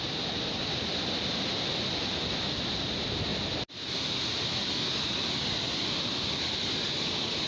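Steady rushing of a waterfall cascading over rocks, with a momentary gap about halfway through.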